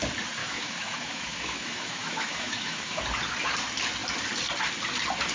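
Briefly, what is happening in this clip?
Water running into a bathtub, with splashing as a dog is washed by hand in shallow water.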